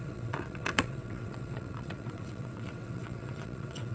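Light clicks and ticks of a small Phillips #1 screwdriver and loose screws working on a laptop's plastic bottom case, with a sharper clack about a second in.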